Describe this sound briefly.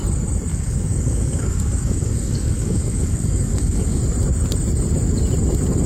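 Steady high-pitched insect buzz, with sparse sharp pops and crackles from a small wood campfire.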